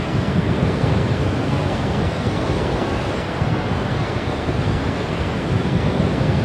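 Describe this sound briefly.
Ocean surf.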